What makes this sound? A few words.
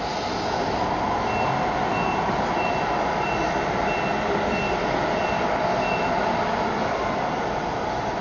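backup beeper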